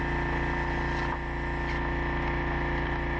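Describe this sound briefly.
Gas engine of a high-pressure sewer jetter running steadily, driving the pump that pushes water through the hose to the self-propelling nozzle in the RV drain pipe.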